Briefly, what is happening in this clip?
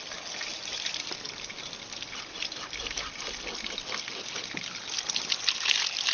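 A stream of water pouring from a bamboo pipe and splashing onto fish in a bamboo basket as they are rinsed by hand. A few sharper splashes come early.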